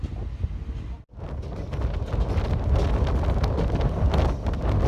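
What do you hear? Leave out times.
Passenger train coach running on the rails, heard from an open window: a steady rumble of the wheels with clicks over the rail joints, and wind on the microphone.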